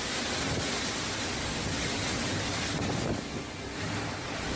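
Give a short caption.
Hailstones pelting a wooden dock, railing and lake surface in a rapid crackle of small impacts.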